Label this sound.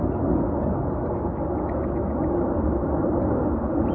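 background noise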